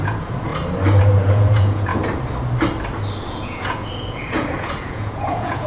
Espace Carpano & Pons, Pl. du 11 Novembre, Cluses, France - Symphonie horlogère
Musée de l'horlogerie à Cluses. Calme et tic tac horlogers .